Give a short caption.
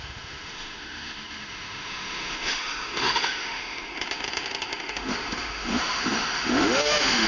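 Dirt bike engine running loudly.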